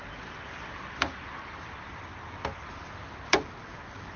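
A child's footsteps going down perforated metal playground stairs: a sharp knock at each step, about one a second, five in all, the fourth the loudest.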